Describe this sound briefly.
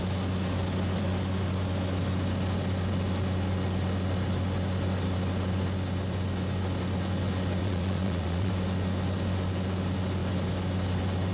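Steady drone of a turboprop aircraft's engines and propellers in cruise, heard inside the cockpit: a constant deep hum with a faint steady high whine above it.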